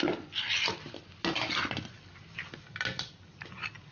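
A wooden spatula scraping and tossing blue crab pieces and glass noodles around a metal wok, in about five uneven strokes, the last near the end.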